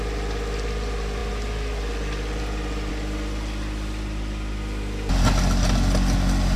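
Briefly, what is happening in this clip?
John Deere 1025R compact tractor's three-cylinder diesel engine running steadily as the tractor drags a rear blade over gravel.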